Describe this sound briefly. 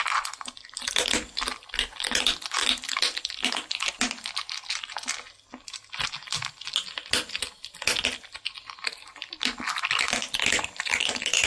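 Two kittens loudly crunching and chewing dry kibble.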